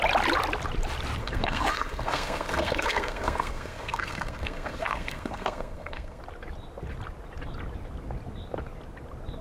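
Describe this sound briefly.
Double-bladed paddle dipping and splashing in the water as a packraft is paddled.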